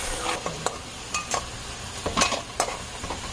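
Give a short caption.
Onions, dried red chillies and spices sizzling in oil in an aluminium pan, stirred with a metal spatula that scrapes and clicks against the pan.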